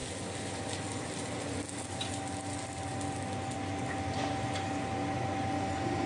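Steady mechanical noise and low hum of a foundry cupola furnace running on its air blast while molten iron is tapped into a ladle. A thin steady whine comes in about two seconds in, with a few faint metal clinks.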